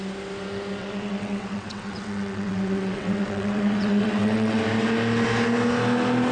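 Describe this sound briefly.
1978 Datsun 280Z's straight-six, breathing through aftermarket headers and a Magnaflow muffler, in two fly-bys. Each time the engine note climbs steadily as the car approaches and drops sharply in pitch as it passes.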